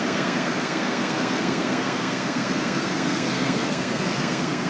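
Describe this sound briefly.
Montreal MR-63 rubber-tyred metro train pulling out along the platform: a steady, loud rush of running noise.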